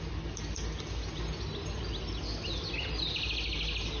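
Fine-tip pen on journal paper: a couple of sharp clicks about half a second in, then a quick run of scratchy strokes about three seconds in as it writes, over a steady low hum.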